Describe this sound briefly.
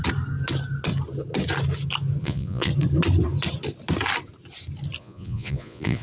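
Machete chopping into the soft heart of a coconut palm: dozens of quick, sharp cutting strikes at an uneven pace, with a steady low hum underneath.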